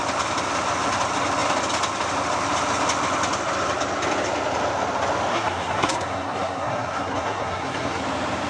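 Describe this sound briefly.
Crawler bulldozer's diesel engine running steadily under load, with metallic clanking from its tracks and gear.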